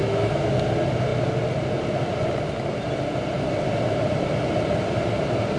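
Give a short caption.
Steady rumble and low hum of a running diesel vehicle.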